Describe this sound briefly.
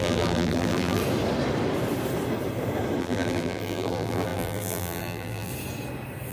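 Double-stack container train's loaded well cars rolling past on steel wheels.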